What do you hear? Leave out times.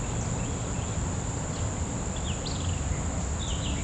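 Insects trilling in a steady, high-pitched drone.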